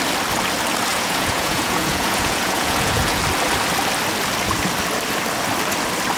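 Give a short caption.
Shallow floodwater rushing steadily over a road and churning around a wicker basket held against the current.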